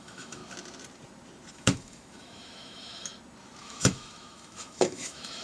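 X-Acto knife scratching and slitting the plastic insulation of a ribbon cable on a circuit board, with three sharp clicks spread through.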